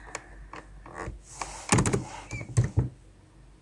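A few faint, short clicks and soft knocks spread over a few seconds in a quiet room.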